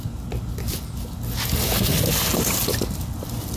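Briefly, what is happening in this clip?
Hands handling a rubber scuba fin and a plastic fin-strap buckle.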